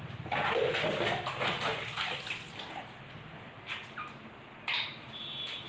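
Water splashing during a dog's bath on a bathroom floor, loudest for about two and a half seconds starting half a second in, followed by a couple of sharp knocks.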